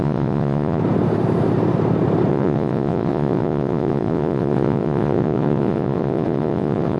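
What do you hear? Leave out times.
Steady low drone of a RO-RO car carrier's engines and thrusters as the ship manoeuvres away from the quay, an unchanging hum with no sudden sounds.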